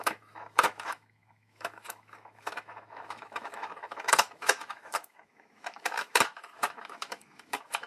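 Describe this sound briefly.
Hobby knife slicing tape on a clear plastic blister tray, the tray crackling and small plastic toy accessories clicking as they are worked loose: a run of irregular sharp clicks and crinkles.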